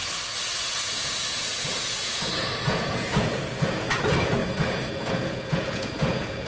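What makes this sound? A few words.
steam locomotive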